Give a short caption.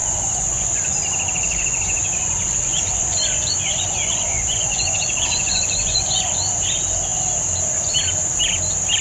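Steady high-pitched drone of insects.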